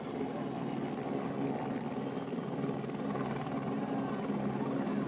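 Helicopter engine and main rotor running steadily on the ground at lift-off power, with a thin high whine over the rotor noise, growing slightly louder as the helicopter starts to lift off near the end.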